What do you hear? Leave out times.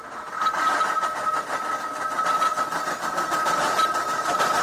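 1916 Ransomes, Sims & Jefferies steam traction engine running, beating in a fast, even rhythm over a steady high whine.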